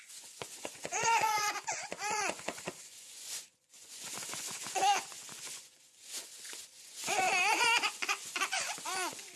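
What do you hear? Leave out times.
A young baby laughing in repeated bursts of high-pitched giggles, with short pauses between them.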